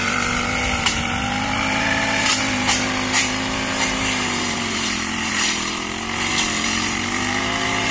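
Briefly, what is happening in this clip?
Backpack four-stroke brush cutter running at high speed, its engine pitch dipping briefly again and again as the blade bites into thick grass, with scattered sharp clicks.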